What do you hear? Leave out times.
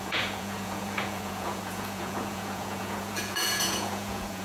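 Kitchen clatter of dishes and utensils being handled on a countertop: a few sharp knocks and taps.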